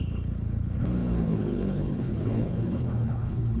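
Motorcycle engine running under the rider, rising in pitch as it speeds up about a second in. The sound cuts off suddenly just before the end.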